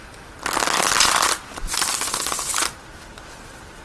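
A tarot deck being shuffled in two quick bursts of rapid card-flicking, the first louder, about half a second in and again about one and a half seconds in.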